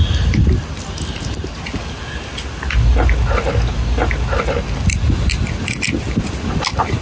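Knife slicing through raw catfish flesh as a large fillet is cut away from the skin, with wet squelching and scattered small clicks of the blade.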